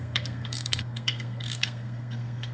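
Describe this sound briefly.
Hand ratchet wrench clicking in short, irregular runs as the cam cover bolts are cracked loose.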